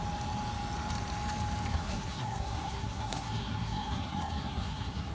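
Large-scale model train running on brass track: a steady, slightly wavering high whine over a low rolling rumble, with scattered light clicks as the wheels cross the rail joints.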